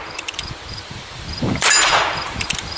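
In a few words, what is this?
revolver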